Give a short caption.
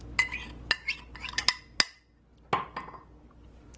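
A metal spoon clinking against a glass mixing bowl as melted butter is scraped in and stirred into liquid.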